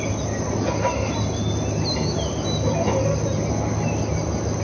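Outdoor background of birds chirping faintly and intermittently over a steady high insect drone and a low steady hum.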